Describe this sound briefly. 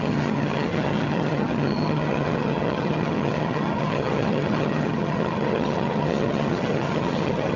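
Union Pacific freight train of covered hopper cars rolling past: a steady, loud sound of steel wheels running on rail, with no break or change.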